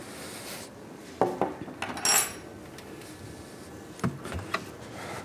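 A spoon and glass dessert dishes clinking: a few knocks and sharp clicks, with one brighter ringing clink about two seconds in.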